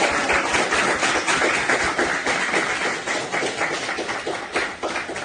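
Audience applauding: a dense patter of many hands clapping, which thins and fades out near the end.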